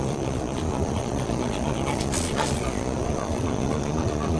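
A dog panting over a steady low rumble, with two short sharp sounds a little over two seconds in.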